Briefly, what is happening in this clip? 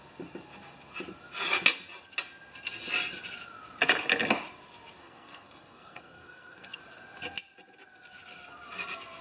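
Clicks, taps and scraping of metal and plastic as a lawnmower's recoil starter parts are worked by hand in their housing.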